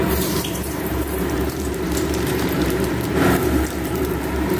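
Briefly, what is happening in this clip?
Potato smileys deep-frying in hot oil in a kadai: a steady, dense sizzle and crackle of bubbling oil, over a low steady hum.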